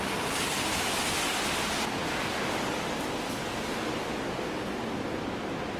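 Steady hiss of rain falling outside. It is louder and brighter for the first couple of seconds, then drops suddenly to a softer, even hiss.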